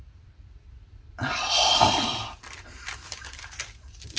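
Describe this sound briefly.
Paper being handled on a craft table.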